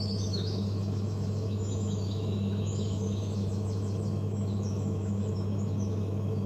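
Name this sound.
bird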